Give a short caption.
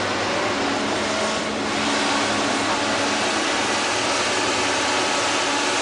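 Diesel engines and hydraulics of a Liebherr R962 Litronic hydraulic excavator and a Mercedes dump truck running steadily while the excavator digs soil and loads it into the truck's tipper body.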